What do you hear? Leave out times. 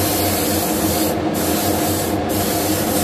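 Airbrush spraying 2K paint in long hissing passes, the air stopping briefly several times as the trigger is let off, over a steady motor hum.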